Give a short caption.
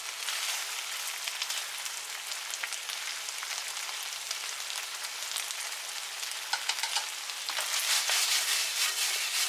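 Chicken wings sizzling in a frying pan as a soy, sake and honey glaze reduces almost dry.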